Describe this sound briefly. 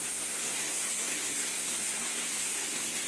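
Waterfall pouring and splashing onto rocks: a loud, steady rush of water with a strong hiss.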